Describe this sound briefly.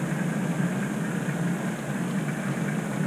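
OO gauge model trains running on the layout's track: a steady mechanical hum and rumble.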